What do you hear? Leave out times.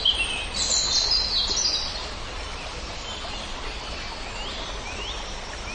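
Birds chirping and calling again and again over a steady outdoor background hiss.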